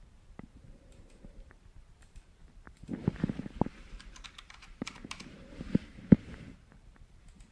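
Typing on a computer keyboard: two short runs of keystrokes, the first about two and a half seconds in and the second about four and a half seconds in, after a few scattered single clicks.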